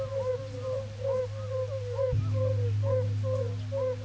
건봉사 Geonbongsa - Fire-bellied toads and Geonbongsa large bell
by chance...it may be that these vocalists are Asian fire-bellied toads
Gangwon-do, South Korea, 26 May 2018, 18:00